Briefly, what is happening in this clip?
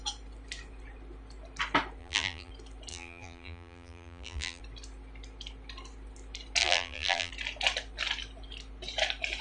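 Kimchi fried rice frying in a nonstick pan with cheese slices melting on top: scattered small crackles and pops over a steady low hum.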